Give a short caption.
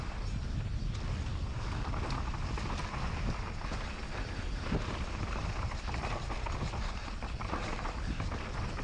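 Downhill mountain bike descending a dry, dusty dirt trail at speed: wind rumbling on the body-mounted action camera's microphone over the knobby tyres crunching across loose dirt and rock, a loud, unbroken rumble.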